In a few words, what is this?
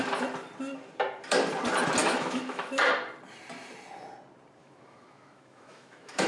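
small engine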